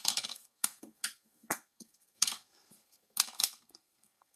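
Hollow plastic nesting-doll shells clicking and knocking against each other as they are fitted back inside one another, a run of irregular sharp clicks.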